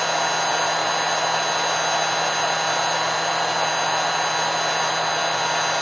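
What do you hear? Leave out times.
Heat gun blowing steadily while it melts a plastic fork. Its fan makes a constant rushing hiss with a steady motor whine on top, unchanging throughout.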